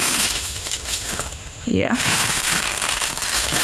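Crinkling and rustling of plastic grocery packaging being handled: a short rustle at the start, then a longer stretch of crinkling over the last two seconds.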